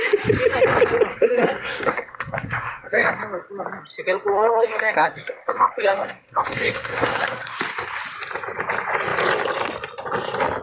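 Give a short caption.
People's voices calling out in short bursts while two riders wrestle a dirt bike over loose boulders, with frequent sharp knocks and clatters of rock and metal.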